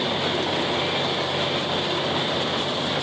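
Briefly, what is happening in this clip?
John Deere 4020 tractor's six-cylinder engine running steadily under load while it drives a brush hog (rotary cutter), with the mechanical rattle of the drivetrain and cutter gearbox.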